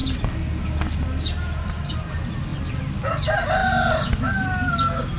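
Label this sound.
rooster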